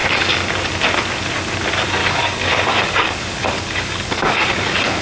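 A steady hiss with scattered, irregular short clicks and crackles, the surface noise of an old 1930s film soundtrack.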